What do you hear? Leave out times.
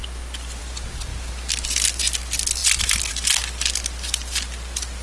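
Baseball card pack wrapper being torn open and crinkled by hand.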